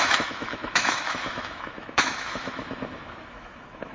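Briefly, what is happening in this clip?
Gunfire during an armed tribal clash.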